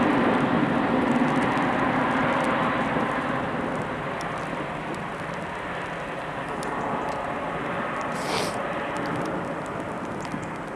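Jet engines of a Ryanair Boeing 737-800 on the runway: a loud, steady rush of engine noise that fades as the aircraft moves away.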